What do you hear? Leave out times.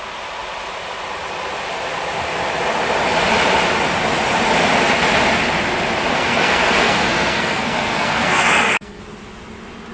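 EN57-AKW electric multiple unit approaching and running alongside the platform.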